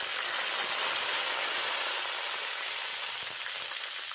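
Fresh curry leaves sizzling in hot oil with mustard seeds in a kadhai: a loud, steady hiss that swells over the first second and eases slightly toward the end.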